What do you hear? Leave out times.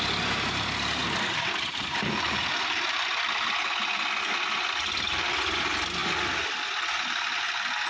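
Sonalika DI 50 RX tractor's diesel engine running under load as the tractor works through deep mud onto a bank.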